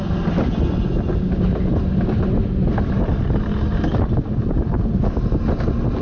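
Mountain coaster sled running down its steel tube track: a steady rolling rumble and hum from the wheels, with many short rattling clicks, thickest in the last couple of seconds, and wind buffeting the microphone.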